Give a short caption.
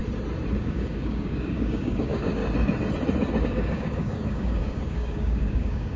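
Intermodal freight cars loaded with truck trailers and containers rolling past close by.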